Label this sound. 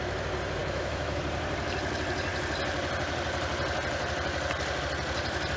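motorcycle engine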